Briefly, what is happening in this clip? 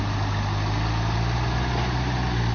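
Engine of a small tracked rice carrier running steadily under load as it crawls through mud with a full load of rice sacks.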